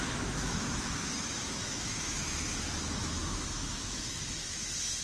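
Steady hiss from steam locomotives standing in steam in a station yard, mixed with a low, unsteady rumble of wind on the microphone.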